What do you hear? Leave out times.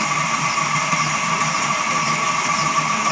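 Large sawmill band saw running as its blade cuts lengthwise through a big log: a loud, steady machine whine that holds throughout.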